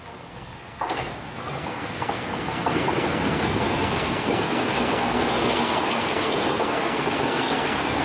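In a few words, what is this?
train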